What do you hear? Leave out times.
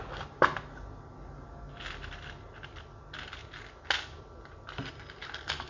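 Hands rummaging in a small plastic box of crochet notions and picking out a yarn needle: irregular clicks and rattles with short rustles, a dozen or so.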